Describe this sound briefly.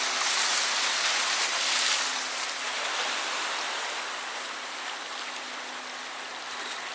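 Small sea waves washing onto a beach and against a rock breakwater.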